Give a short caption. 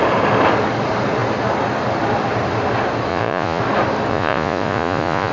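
A GTT glassworking torch burning a small, tight flame, heard as a steady rushing hiss.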